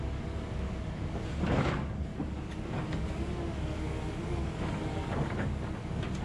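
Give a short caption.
Excavator engine running steadily with its hydraulics whining as the landscape bucket smashes and crushes an old concrete septic tank: repeated sharp knocks and crunches of breaking concrete.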